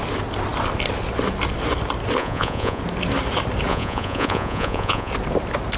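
A man biting and chewing a crisp apple: a run of small, irregular crunches.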